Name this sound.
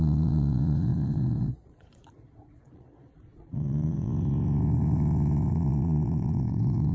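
dog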